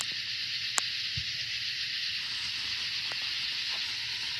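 Fuse of a Black Cat firework artillery shell being lit and burning, over a steady high hiss, with two sharp clicks near the start, the louder one about a second in.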